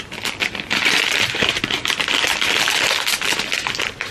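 Plastic ice cream wrappers crinkling and crackling as they are pulled open by hand: an orange outer wrapper and a gold metallic inner wrapper around a Magnum ice cream bar.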